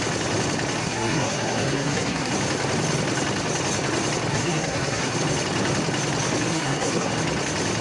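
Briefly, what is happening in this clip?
Engine of a wheeled portable concrete mixer running steadily.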